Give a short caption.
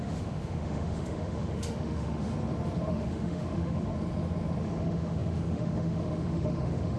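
Heard from inside a 2009 NABI 416.15 transit bus, its Cummins ISL9 inline-six diesel and ZF Ecomat 6HP594 automatic transmission run steadily under way.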